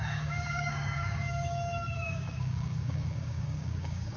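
A rooster crowing once, a long call that rises slightly in pitch at its end, over a steady low rumble and a thin, steady high whine.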